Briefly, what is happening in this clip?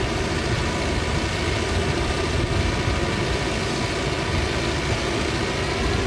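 Diesel engine of a Mahindra backhoe loader running steadily as its backhoe arm digs.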